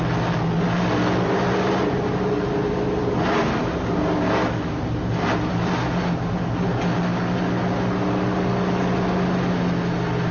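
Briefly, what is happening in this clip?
A race car's engine heard from inside the cockpit, running steadily at low revs.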